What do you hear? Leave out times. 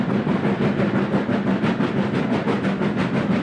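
Ivatt 2-6-2T tank steam locomotive's two-cylinder exhaust beating in a quick, even rhythm, heard close behind the engine as it hauls its train. It is working hard under load, climbing a bank.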